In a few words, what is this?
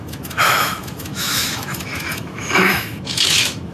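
breathing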